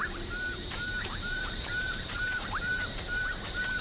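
Night-time wild chorus: one animal repeats a short, even call note about three times a second over a steady high-pitched insect drone.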